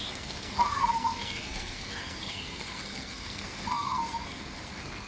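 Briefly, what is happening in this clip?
Birds calling.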